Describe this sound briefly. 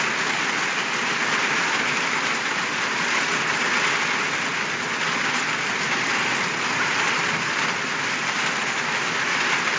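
Heavy rain pouring steadily onto pavement and standing water, a dense, even hiss of countless drops.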